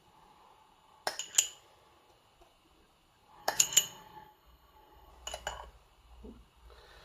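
Spoon clinking against a serving bowl in three short bursts of taps about two seconds apart, with a brief ring after each, as yogurt is spooned out onto the tacos.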